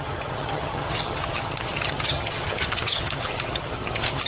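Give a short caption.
Hand-forged steel fire striker struck against flint to throw sparks: a handful of sharp, irregular clicks, several with a short high metallic ring.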